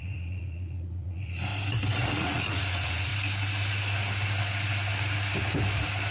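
Flour-coated chicken pieces going into hot oil about one and a half seconds in, after which the oil fries them with a steady sizzle.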